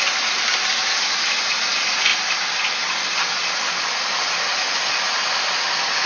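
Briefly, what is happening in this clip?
Tri-ang or Lima model railway locomotives running on track: the small electric motors and wheels whir steadily, with a few sharp clicks.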